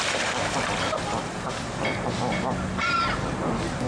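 Canada geese calling close by: a few short, soft calls, then a louder honk about three seconds in, over a steady background rush of water.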